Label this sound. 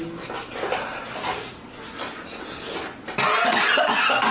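cough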